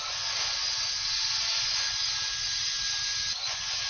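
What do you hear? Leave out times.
Cordless drill boring holes into a wall.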